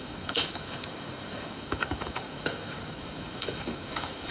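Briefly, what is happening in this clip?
Clear acrylic stamp block handled on an ink pad and cardstock: scattered light clicks and taps.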